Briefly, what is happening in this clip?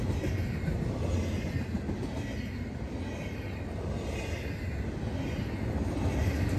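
Double-stack intermodal container train rolling past: a steady rumble of steel wheels on rail with a repeating clatter as the wheelsets pass.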